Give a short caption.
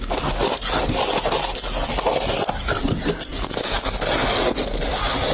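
Freezer frost being chewed close to the microphone: a dense, unbroken run of crisp crunches and crackles.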